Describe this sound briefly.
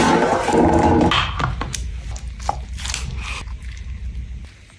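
An air fryer running with a steady fan noise.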